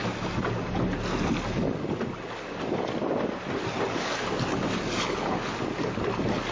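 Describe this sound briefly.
Wind rushing over the microphone and water splashing along the hull of a moving small boat.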